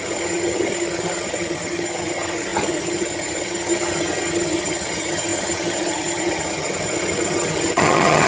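Shark Ultralight Pet corded stick vacuum's motor running with a steady quiet hum and a thin high whistle, then about seven and a half seconds in it jumps suddenly to full power with a loud rush of air and a sharp click.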